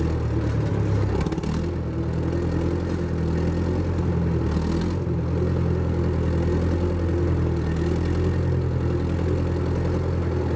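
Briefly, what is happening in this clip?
International Harvester 350 Utility tractor engine running steadily while the tractor is driven.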